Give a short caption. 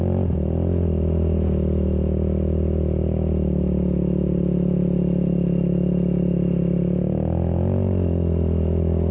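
Quad (ATV) engine running hard through dune sand, its pitch rising and falling with the throttle.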